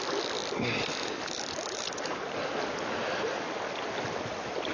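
Steady rush of river current flowing close to the microphone, with one short knock a little under a second in.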